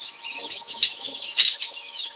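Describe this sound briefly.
Birds and insects chirping steadily.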